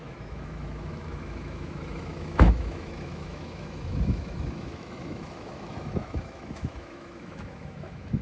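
A Volvo XC90's front door shut with one sharp slam about two and a half seconds in, over a steady low hum, followed by a few softer knocks and bumps.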